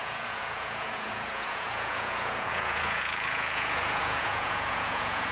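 Powered yard-work equipment running: a steady motor drone under a hissing rush that swells louder about three seconds in, then eases back.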